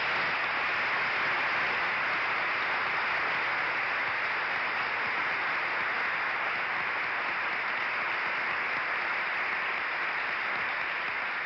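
A large audience applauding, a dense, steady clatter of many hands that sets in at once and tails off near the end.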